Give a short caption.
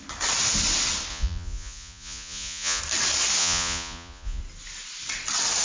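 Ramboard seam tape being run out and rubbed down by hand onto the paper Ramboard floor covering along a seam.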